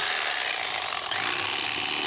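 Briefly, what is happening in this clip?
Corded electric fillet knife running, its reciprocating blades buzzing as they cut into a channel catfish behind the head.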